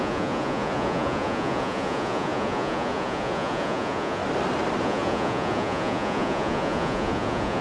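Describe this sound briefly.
Steady rushing noise of the sea and wind at the foot of a sea cliff, with no distinct sounds standing out.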